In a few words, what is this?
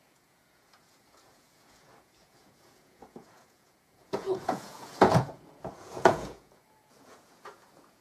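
knocks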